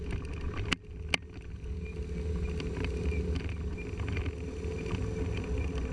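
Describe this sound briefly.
Honda scooter riding along.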